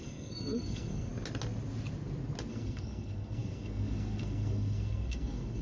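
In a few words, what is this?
vehicle engine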